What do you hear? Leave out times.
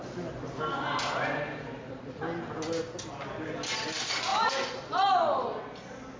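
Steel rapier and dagger blades clinking against each other in a sword-fighting exchange, a few short metallic clicks, with voices around them.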